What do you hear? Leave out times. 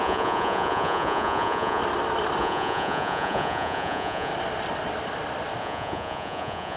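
Class 150 Sprinter diesel multiple unit running past along the platform.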